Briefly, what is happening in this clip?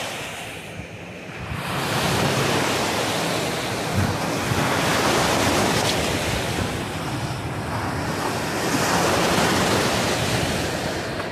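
Small waves breaking and washing up a sandy shore in rising and falling surges, with wind buffeting the microphone.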